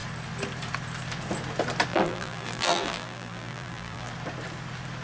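A few sharp knocks about two seconds in, then a louder scraping burst, from masonry work on a chimney scaffold, over a steady low mechanical hum.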